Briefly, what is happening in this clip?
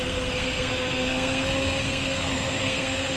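MJX Bugs 3 quadcopter's four motors and propellers whining in flight on a 2S battery, heard from the camera mounted under the drone, over a steady rushing hiss.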